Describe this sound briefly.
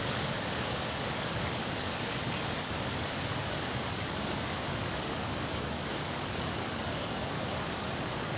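Flooded muddy river rushing: a steady, loud hiss of fast turbulent water carrying sediment downstream.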